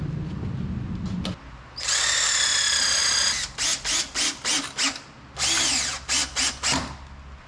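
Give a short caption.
Makita 18V cordless drill-driver driving screws into wood.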